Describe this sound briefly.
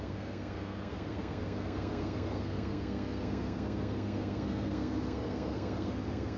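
Glacier-burst (jökulhlaup) floodwater rushing through a rocky gorge: a steady roar of white water.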